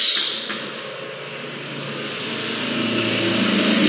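A steady rushing noise that slowly grows louder, after a brief sharp sound at the very start.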